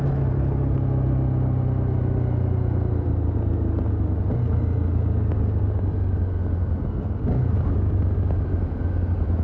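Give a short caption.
Stock exhaust of a 2022 Honda XRE 300 Rally's single-cylinder four-stroke engine heard while riding, its note dropping and rising abruptly several times.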